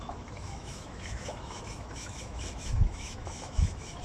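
A paintbrush stroking thinned shrinking dope onto polyester dress-lining fabric stretched over a model aircraft rudder: faint, repeated scratchy brush strokes, several a second. Two low thumps come about three seconds in.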